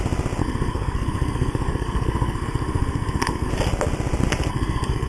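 A steady low mechanical drone with a fast flutter. About three and a half seconds in comes one sharp click, the loudest sound here, with two fainter ticks around it. Near the end the sound stops abruptly.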